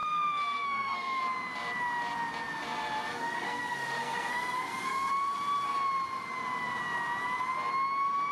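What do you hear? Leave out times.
Fire truck siren wailing.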